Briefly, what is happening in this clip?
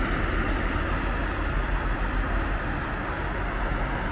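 Road traffic on a town street.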